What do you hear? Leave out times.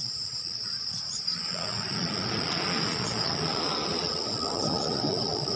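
Steady high-pitched insect drone.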